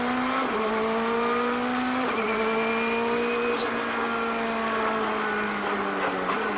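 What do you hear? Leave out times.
Turbocharged Honda K22 four-cylinder race engine under hard acceleration, heard from inside the cockpit.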